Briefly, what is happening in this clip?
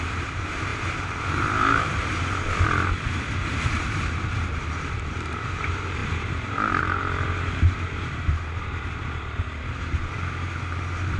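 Motocross dirt bike engine running as it is ridden around a dirt track, heard from a helmet-mounted camera with wind on the microphone. The engine sound swells several times, and sharp knocks come now and then.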